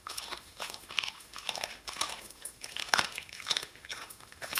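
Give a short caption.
Siberian husky chewing raw food.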